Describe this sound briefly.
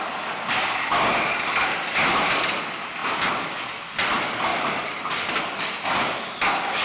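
A pack of radio-controlled stock cars racing on a concrete floor: motors and tyres running continuously, with frequent irregular knocks and bangs as the cars hit each other and the steel track edging.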